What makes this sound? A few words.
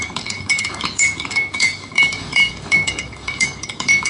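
spoon and bowl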